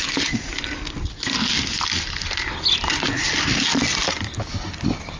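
A dog pawing and nosing a red plastic treat-dispensing wobble toy across patio tiles. It makes irregular knocks, scrapes and rustles close to the microphone.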